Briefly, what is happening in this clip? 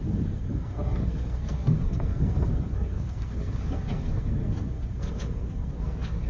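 Steady low wind rumble on the microphone aboard a small sailboat moving slowly in light air, with light splashing of water along the hull and scattered small knocks.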